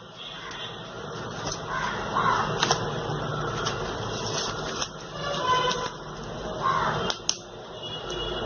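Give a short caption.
Light clicks and rattles of an aluminium tripod stand's leg tubes and plastic clips being handled and adjusted.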